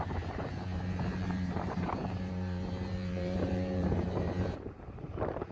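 Ship's horn sounding one long, deep, steady blast that cuts off about five seconds in. Wind buffets the microphone throughout.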